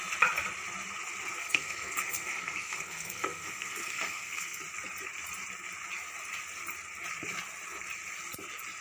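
Wooden spatula stirring boiled chana dal into bottle gourd curry in a pot, with light scrapes and clicks against the pot and a sharp click about half a second in, over a steady sizzling hiss from the cooking curry.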